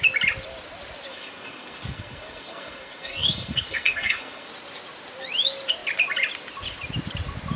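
Indian robin singing: a phrase made of a quick rising whistle followed by a short jumble of notes, heard in full twice, with the tail of another phrase at the start. Low rumbles come and go underneath.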